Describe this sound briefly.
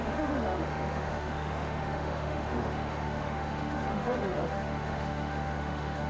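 Honda ST1300 Pan European motorcycle's V4 engine running at a steady cruise, a level drone mixed with riding noise, with no change in pitch or loudness throughout.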